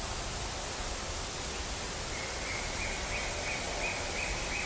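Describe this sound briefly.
A young bird calling repeatedly from out of sight.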